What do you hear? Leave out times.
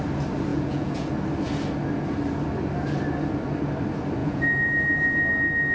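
Stockholm Metro C15 train creeping to a stop at a platform, its low running rumble steady.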